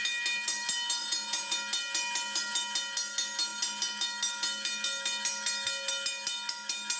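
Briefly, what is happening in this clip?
Safetran mechanical railroad-crossing bell ringing, pretty loud: its electrically driven striker hammers the gong in a fast, even rhythm, with ringing tones sustained under the strikes.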